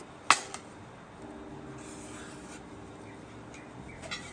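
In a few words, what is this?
rubbing steel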